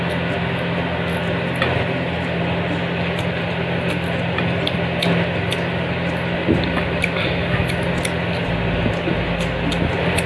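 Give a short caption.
Close-up eating sounds: chewing and mouth clicks, with light taps of fingers and food on a plate and a leaf being torn, over a steady low hum.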